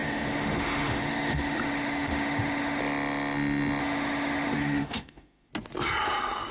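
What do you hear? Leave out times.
Truck cab ventilation system making the strange noise of its fault.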